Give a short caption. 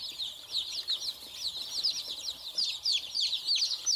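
A flock of young chicks peeping nonstop, a dense chorus of many overlapping high, short peeps that each slide downward.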